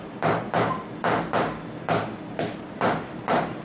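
Pen tapping and clicking on the hard glass of an interactive whiteboard screen while handwriting, about nine sharp taps at an uneven pace of roughly two a second.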